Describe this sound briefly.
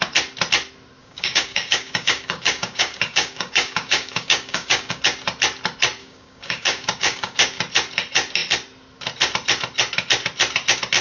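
Manual punched-card key punch being operated.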